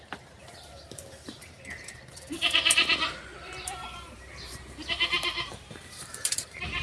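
A farm animal bleating twice, once about two and a half seconds in and again about two seconds later, each call short and wavering.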